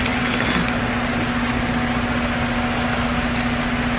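Steady mechanical hum with one constant low tone, with a few faint clicks on top.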